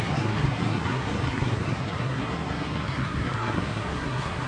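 CC 206 diesel-electric locomotive running light at low speed, its diesel engine giving a steady low drone.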